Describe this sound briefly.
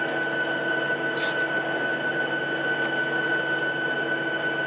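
Steady mechanical drone with a constant high whine, heard from inside an airliner's cabin while a de-icing truck sprays fluid over the wing.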